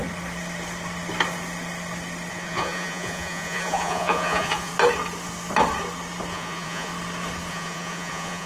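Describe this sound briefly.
Vegetables sizzling in butter in a large stainless steel pan while a metal spoon stirs them.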